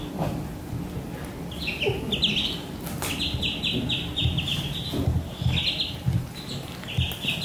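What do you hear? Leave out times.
Ducklings peeping.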